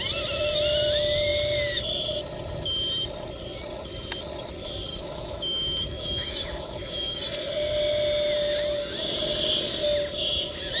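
Radio-controlled model excavator's small electric motors and gears whining and rattling as the arm digs, lifts and swings. The whine comes in stretches that start and stop as each movement begins and ends.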